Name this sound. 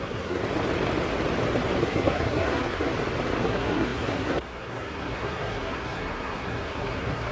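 rain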